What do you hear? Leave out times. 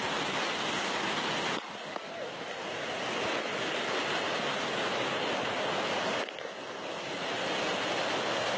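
Rainwater rushing down a flight of steps in a steady, loud torrent.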